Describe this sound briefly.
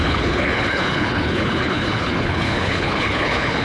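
Freight train of container wagons rolling past close by, a steady rumble and clatter of wheels on the rails.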